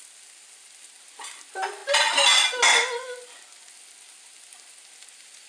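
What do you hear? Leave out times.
Chopped chicken and onions frying gently in a nonstick skillet over low heat, a faint steady sizzle.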